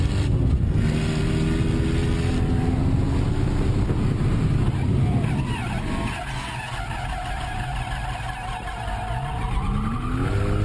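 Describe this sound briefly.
Turbocharged drift car's engine heard from inside the cabin, revving hard with the pitch climbing and falling as the car slides, with tyres squealing.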